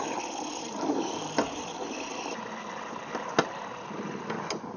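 Steam wand of a KitchenAid Artisan 5KES2102EER espresso machine hissing into milk in a stainless steel pitcher, frothing it for a cappuccino, with a few sharp clicks. The steam stops near the end.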